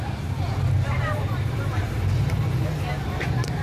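City bus engine and drivetrain running with a steady low drone, heard from inside the cabin, with a few sharp clicks or rattles a little after three seconds in.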